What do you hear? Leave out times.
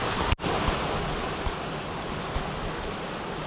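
Steady rush of flowing stream water, broken by several abrupt cuts.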